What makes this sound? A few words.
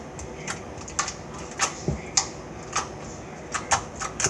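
slime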